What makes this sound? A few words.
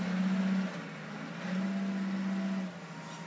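wheel loader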